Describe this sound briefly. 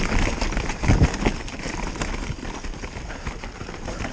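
Specialized Turbo Levo electric mountain bike riding down a rocky dirt trail: tyres crunching over stones and dirt, with frequent sharp knocks and rattles from the bike as it hits rocks. A steady low wind rumble sits on the microphone underneath.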